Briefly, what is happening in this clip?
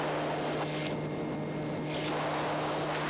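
Electric RC plane's motor and propeller running steadily, picked up by the onboard microphone under a loud rush of wind noise.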